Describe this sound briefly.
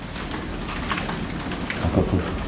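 A rapid, irregular patter of clicks from press camera shutters.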